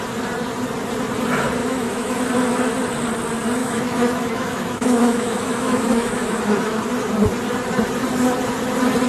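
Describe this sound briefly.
Honey bees buzzing: a steady wingbeat hum with a low note and higher overtones, swelling slightly now and then.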